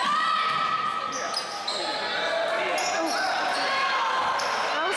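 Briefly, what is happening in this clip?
Basketball game sounds in a gym: sneakers squeaking on the hardwood floor, a basketball bouncing, and players and spectators calling out, all echoing in the hall.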